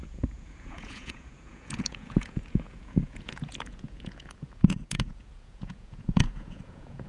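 Muffled underwater sound of a shallow spring-fed stream heard through a submerged camera: a low steady rumble of moving water with scattered sharp clicks and knocks.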